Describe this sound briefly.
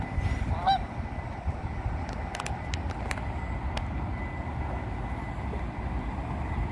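Canada geese honking a few times over a steady low rumble.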